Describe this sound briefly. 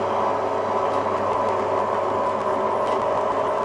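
Axminster MCB115SHD metal-cutting bandsaw running under power, its motor and blade drive giving a steady, even hum with a mechanical whine.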